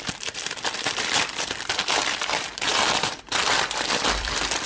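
Plastic packaging crinkling and rustling as it is handled and pulled open by hand, in an irregular run of crackles.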